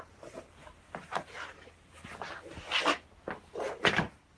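Handling noises: a scatter of light knocks, scrapes and rubbing as the stunt scooter is moved and stood upright on a carpet, with two louder rustling scrapes about three and four seconds in.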